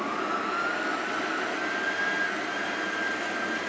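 Monsieur Cuisine Connect food processor starting up and running on speed 5, its blade mixing a thick, heavy Lebkuchen dough. A motor whine rises in pitch over the first second, then holds steady over a loud rushing churn.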